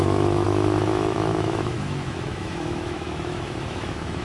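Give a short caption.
Street traffic with vehicle engines running.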